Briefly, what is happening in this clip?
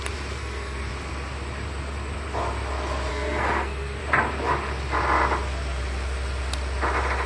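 Caterpillar 320CL excavator's diesel engine running with a steady low hum.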